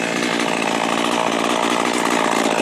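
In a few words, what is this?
chainsaw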